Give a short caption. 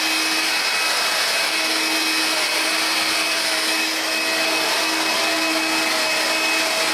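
Vax Air Cordless upright vacuum cleaner running while pushed over carpet.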